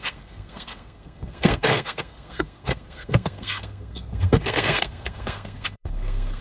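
Light knocks and scrapes of pine boards being picked up and set down on a workbench, with two longer scraping sounds about two seconds in and near five seconds in.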